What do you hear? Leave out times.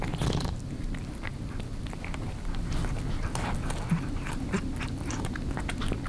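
Tabby cat chewing a raw chicken neck: irregular crunches and clicks of teeth working the meat and bone.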